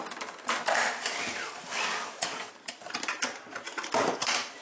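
Plastic toolbox being closed up: the tray and lid knocked into place with a run of irregular clacks and knocks, then clicks at the front latches near the end.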